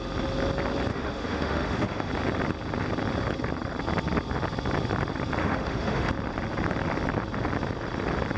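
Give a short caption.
Motorcycle engine running steadily at road speed, mixed with heavy wind rush on the bike-mounted camera's microphone.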